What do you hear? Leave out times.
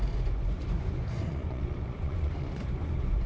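Steady low rumble and rushing noise of wind buffeting the microphone on an offshore fishing boat, over the wash of choppy sea.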